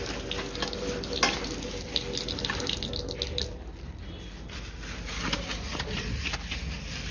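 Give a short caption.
Wet hand-scrubbing of a ceramic washbasin coated with a homemade cleaning liquid: a continuous run of short, irregular rubbing and scraping strokes.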